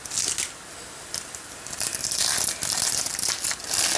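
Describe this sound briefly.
A foil trading-card pack wrapper crinkling.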